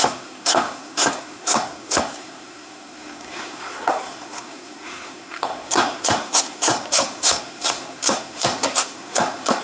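Chef's knife chopping soft mango slices on a plastic cutting board: a run of sharp knife strikes, sparse for a few seconds in the middle, then a quicker run of about three cuts a second.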